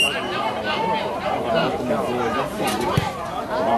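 Several spectators' voices talking over one another on the sideline, with a short knock about three seconds in.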